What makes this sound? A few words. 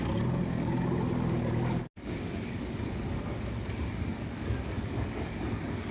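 backhoe loader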